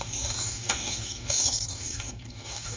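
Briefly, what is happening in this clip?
A spoon stirring liquid in a metal pot, with soft sloshing and a few faint clinks against the pot.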